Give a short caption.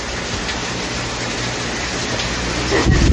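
Steady rain falling on wet paving, an even hiss.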